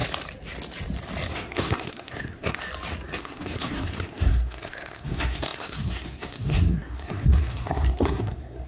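Plastic packaging crinkling and rustling as a phone and its plastic cover are handled and packed back into a cardboard box tray, with a short low knock about three-quarters of the way through.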